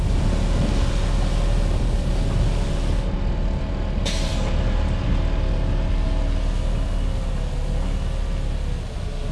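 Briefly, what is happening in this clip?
Mack Granite water truck's diesel engine running as the truck drives across a gravel yard.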